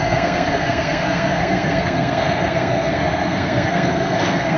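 Propane jet burner running steadily under a large pot of boil water, a constant rushing noise with a steady hum in it.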